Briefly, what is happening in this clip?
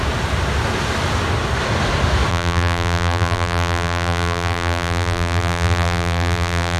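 Ocean surf breaking and washing over rocks, a steady rushing wash with a low rumble of wind buffeting the microphone.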